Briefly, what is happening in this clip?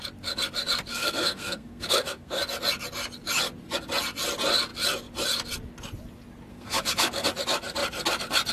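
Hand scraper scraping the underside of a box truck body in quick repeated strokes, in runs broken by a few brief pauses.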